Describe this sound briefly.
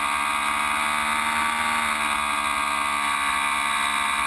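Ducati Panigale V4's V4 engine on track.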